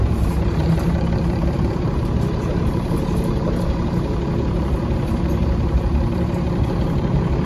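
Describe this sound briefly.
Mercedes-Benz O405 city bus engine running steadily at idle, heard from aboard the bus.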